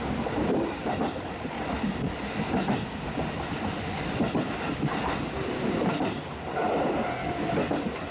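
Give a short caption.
Train running noise from the open rear observation deck of a DD51-hauled passenger train: a steady rumble of the coaches' wheels with the clickety-clack of wheels crossing the joints of unwelded, jointed rail.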